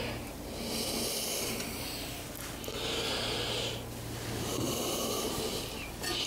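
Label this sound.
breathing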